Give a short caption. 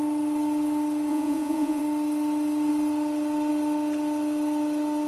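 A hydraulic press's pump running with a steady, pitched hum.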